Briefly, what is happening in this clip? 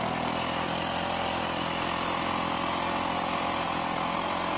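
Boston Dynamics LS3 four-legged robot's petrol engine and hydraulic power unit running with a continuous chainsaw-like drone.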